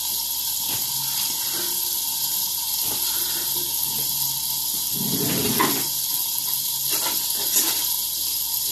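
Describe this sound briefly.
Portobello mushroom frying in margarine in a lidded frying pan, a steady sizzle.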